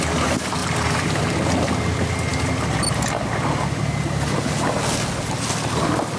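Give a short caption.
Nissan Patrol 4x4's engine working under load as it crawls over rocks and mud on a steep trail.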